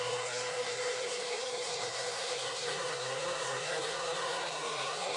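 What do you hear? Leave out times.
A modified pulling truck's engine revs up and is held at high, steady revs under load.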